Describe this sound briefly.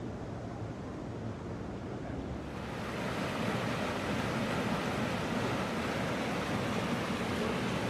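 Plaza fountain's rows of water jets splashing into a shallow pool.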